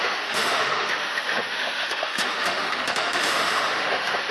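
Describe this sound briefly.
Aerial fireworks display: shells bursting with bangs and dense crackling.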